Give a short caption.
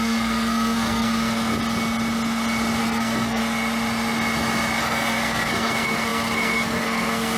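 Cummins six-cylinder turbo diesel engine of a bucket truck running steadily, with a strong, even whine over the engine sound.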